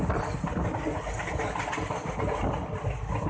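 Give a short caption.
Passenger train coach rolling along at speed, heard from an open window: wheels knocking and clattering over the track with wind buffeting.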